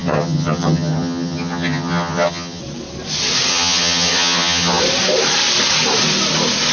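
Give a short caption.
Vegetables frying in a metal wok-style pan on a gas stove, a ladle scraping and knocking against the pan.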